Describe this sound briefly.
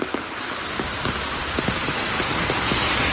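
Cars driving past on a rain-soaked road, their tyres hissing on the wet surface, over steady rain.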